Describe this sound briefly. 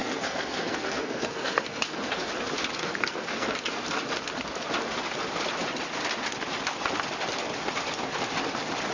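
A loud hailstorm: hailstones bigger than marbles pelting down in a dense, steady stream of countless sharp hits.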